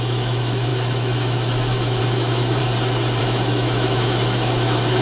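Steady hiss with an even low electrical hum underneath, unchanging throughout.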